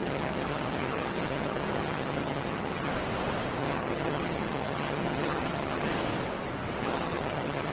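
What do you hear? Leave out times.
Ocean surf breaking on the beach and washing up the sand, a steady rush with no pauses. Wind buffets the microphone underneath it.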